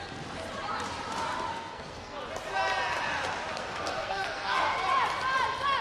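Sports hall background: indistinct voices mixed with short high-pitched squeaks, getting busier and louder about halfway through.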